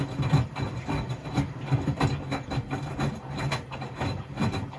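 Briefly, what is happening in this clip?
Miele VivaStar W 400 washing machine tumbling a small load in the wash phase of a cottons 40 °C programme.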